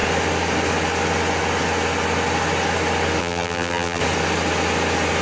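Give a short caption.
Concrete pump truck's diesel engine running at a steady speed while it pumps concrete through the boom hose into footing forms.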